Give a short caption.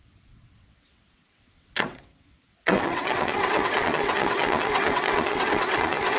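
Valmet 500 tractor's diesel engine being cranked by its starter: a brief blip.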